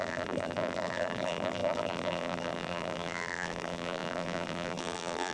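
Crows cawing a few times, the sharpest calls about four and a half seconds in, over the steady hum of a passenger train running away into the distance and slowly fading.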